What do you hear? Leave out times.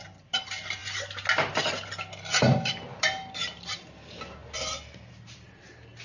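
Stainless-steel kitchen vessels and utensils being handled: a string of clanks, clinks and scrapes, some ringing briefly.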